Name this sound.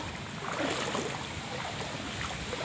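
wading water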